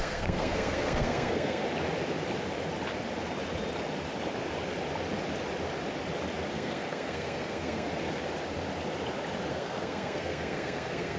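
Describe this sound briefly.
Shallow, rocky mountain stream rushing steadily over stones in a riffle.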